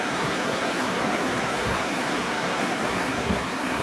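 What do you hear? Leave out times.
Tunnel car wash running: a steady rush of water spraying down from the wash arches onto a car, with a steady machine whine underneath.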